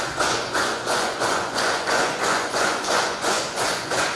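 Congregation clapping together in a steady rhythm, about three claps a second.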